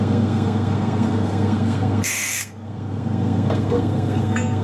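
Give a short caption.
Metal lathe taking a boring cut inside a bush: a steady cutting hiss over the hum of the lathe's motor and gearing.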